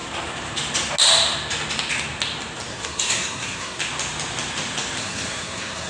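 Hands massaging a person's head and face: light taps and skin-and-hair rubbing, with one sharp smack about a second in.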